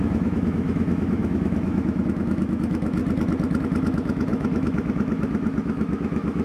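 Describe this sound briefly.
2006 Suzuki Boulevard M50's 805 cc V-twin idling steadily.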